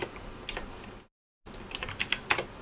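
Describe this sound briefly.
Typing on a computer keyboard: an irregular run of key clicks while code is entered, broken by two brief drops to dead silence.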